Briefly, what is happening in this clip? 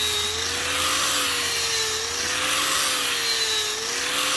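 Angle grinder with a sanding pad sanding a rosewood axe handle: the motor's whine sags in pitch again and again as the pad is pressed into the wood.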